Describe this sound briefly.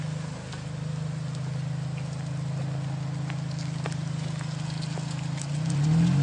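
Hyundai Elantra GT's 1.8-litre four-cylinder engine with its muffler removed, idling steadily just after a cold start, loud through the open exhaust.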